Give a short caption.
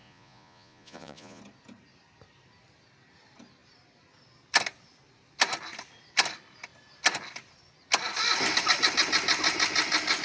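Several sharp clicks.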